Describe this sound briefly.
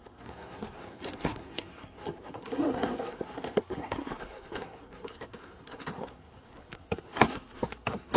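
Cardboard shoe boxes being crushed flat under boat shoes: repeated, irregular crunches and crackles of folding, tearing cardboard.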